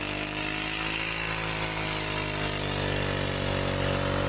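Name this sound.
motorcycle engine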